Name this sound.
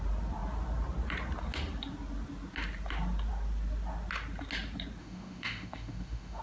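device buttons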